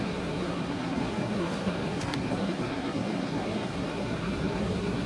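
Steady rumble and hiss of a moving vehicle, even in level throughout.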